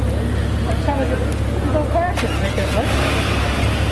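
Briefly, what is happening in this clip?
A steady low hum of a car engine idling close by, over street traffic, with low voices talking.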